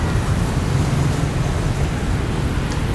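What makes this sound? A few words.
background noise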